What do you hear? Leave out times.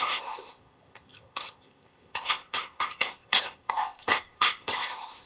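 Eating sounds: irregular sharp clicks and short scrapes, with a few longer scraping sounds, as food and cutlery are handled at the plate.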